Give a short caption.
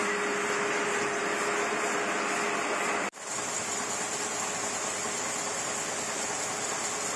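Steady industrial machine noise from a steel-ball grinding machine churning a bed of small steel balls, with a constant hum.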